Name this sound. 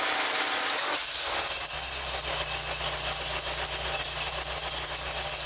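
car engine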